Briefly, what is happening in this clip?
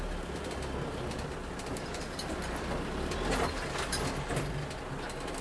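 Toyota FJ40's 15B-T four-cylinder diesel engine running under load at crawling speed in low-range four-wheel drive over rough ground.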